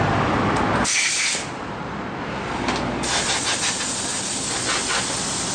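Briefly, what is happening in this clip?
Compressed-air hose blowing dust out of a desktop computer case and off its case fans.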